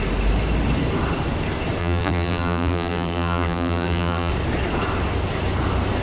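Steady high-pitched drone of insects, with two faint clicks, the louder one near the end.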